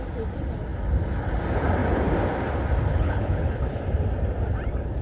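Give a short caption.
Small waves breaking and washing up the sand at the shoreline, with wind rumbling on the microphone.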